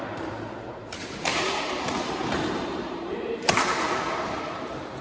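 Badminton rackets striking the shuttlecock in a doubles rally, a few sharp hits echoing in a sports hall, the loudest a little past halfway.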